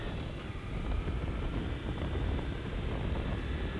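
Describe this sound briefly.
Honda CG 160 Fan motorcycle's single-cylinder engine accelerating.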